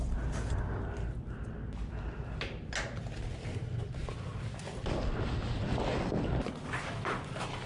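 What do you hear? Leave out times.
Footsteps, scuffing and scattered knocks and thuds of someone climbing through old machinery.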